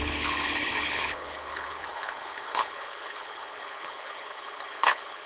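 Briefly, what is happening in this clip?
Food frying under a lid in a pan, a steady sizzle. Over it come sharp knife taps on a plastic cutting board as a tomato is sliced.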